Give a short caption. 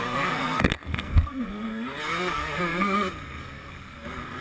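KTM SX125 125cc two-stroke motocross engine at race speed, its pitch rising and falling again and again as the rider revs and shifts, with low buffeting and occasional knocks from the bumpy track.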